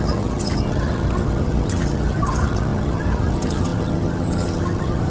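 A steady low buzzing hum with a stack of evenly spaced overtones, holding one level throughout, with a few faint ticks over it.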